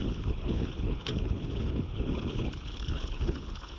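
Wind buffeting the camera microphone over the rumble and rattle of a downhill mountain bike's tyres on a fast dirt trail descent, with one sharp click about a second in.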